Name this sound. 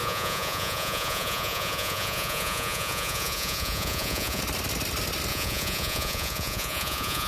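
diesel engine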